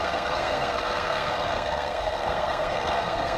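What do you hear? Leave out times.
Small motorized-bicycle engine running under way.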